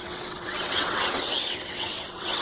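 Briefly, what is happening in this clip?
Electric radio-controlled Tamiya TL-01 Subaru rally car driving over icy, gritty pavement.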